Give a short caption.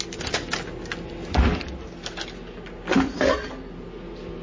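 Microwave oven humming while plastic packaging is handled with crinkles and knocks; after a brief break.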